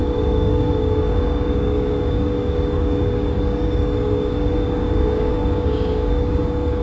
Berlin Wall of Sound, Factory Oderstr-Teltow 080909
Teltow, Germany